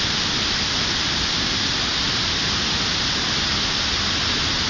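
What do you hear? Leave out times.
River water pouring over a low concrete weir: a steady, loud rush of white water.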